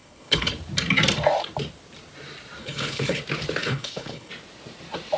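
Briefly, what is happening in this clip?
Small hard objects being rummaged through on a dresser top.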